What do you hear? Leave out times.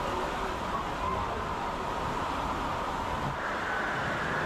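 Steady rushing, churning water with the echoing background chatter of a crowd in an indoor water park hall.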